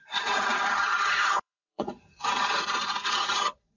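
A hand trowel scraping as it spreads wet stucco across a concrete-block wall: two long strokes, each over a second, each stopping sharply.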